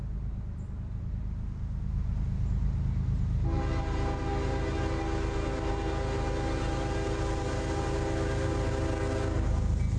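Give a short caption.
CSX GE ES40DC locomotive's multi-tone horn sounding for the grade crossing.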